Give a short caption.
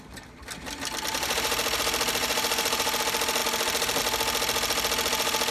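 Commercial multi-needle embroidery machine stitching into a knit beanie held in its hoop.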